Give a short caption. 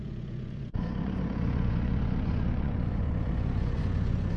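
John Deere tractor's diesel engine idling steadily.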